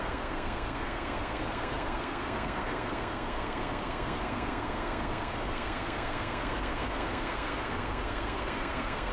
Soundscapes > Urban
WATRFoun Large fountain out in the town bay, heard from Stakholmen island, Karlskrona, Sweden
Recorded 15:12 10/05/25 A large fountain placed in the middle of the bay. Since it’s a bit away from land there’s not many other sounds than the water flowing, maybe some faint town ambience and people. Zoom H5 recorder, track length cut otherwise unedited.
Ambience, Bay, Daytime, Field-Recording, Flow, Fountain, Karlskrona, Large, Sweden, Town, Water